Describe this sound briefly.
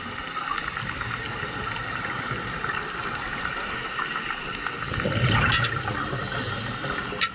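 Scuba diver breathing through a regulator underwater.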